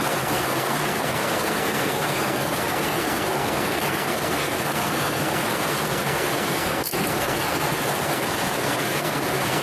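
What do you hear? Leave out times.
Small mountain brook trout stream running over rocks, a steady rush of water, with a few brief high-pitched ticks now and then.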